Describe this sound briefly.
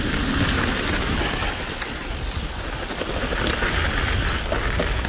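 Mountain bike riding along a dirt trail: steady wind noise on the microphone over tyre roll.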